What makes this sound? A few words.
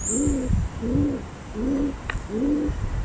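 pigeon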